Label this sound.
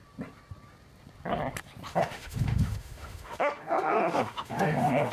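dog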